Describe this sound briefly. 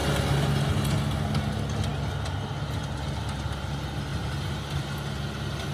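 Farm tractor engine running steadily while the tractor works a field with a rear rotary tiller.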